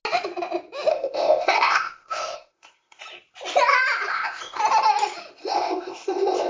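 A young girl laughing in repeated bursts and giggles, with a short pause about halfway through.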